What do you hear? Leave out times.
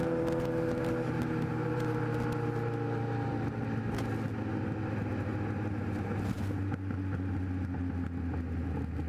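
Kawasaki Z1000 inline-four motorcycle engine heard from the rider's position with wind rushing on the microphone.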